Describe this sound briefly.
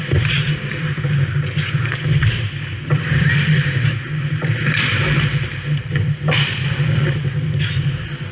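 Ice hockey play heard from a camera inside the goal net: skate blades scraping the ice and sticks and pucks knocking, over a steady low hum.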